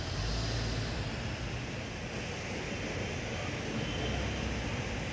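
Steady low rumble with hiss, without distinct knocks, clicks or a pitched machine tone.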